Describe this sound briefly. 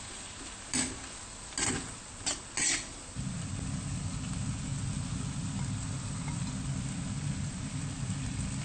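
A utensil knocking and scraping against a metal wok as squid adobo is stirred, a string of irregular sharp clacks.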